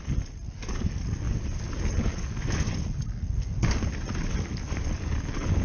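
Mountain bike riding fast down a dirt forest trail, heard from a bike-mounted action camera: a steady low rumble of tyres and wind on the microphone, with irregular knocks and rattles as the bike hits bumps and roots.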